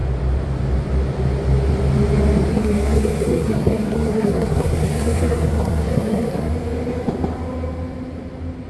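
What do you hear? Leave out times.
A train moving close by.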